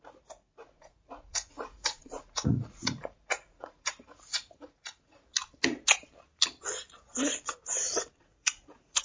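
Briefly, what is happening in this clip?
Close-miked chewing of a mouthful of rice and side dishes eaten by hand: irregular wet mouth clicks and smacks, with a few longer, noisier chewing stretches.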